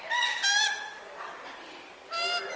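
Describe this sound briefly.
Rainbow lorikeets screeching and chattering: a run of short, shrill calls.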